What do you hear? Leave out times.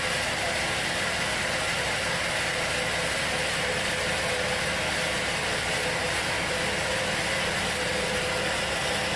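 Large vertical band sawmill running idle between cuts, its blade clear of the wood: a steady, unchanging machine drone.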